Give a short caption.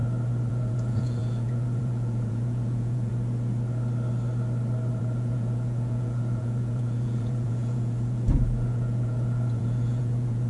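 Steady low electrical hum from a kitchen appliance.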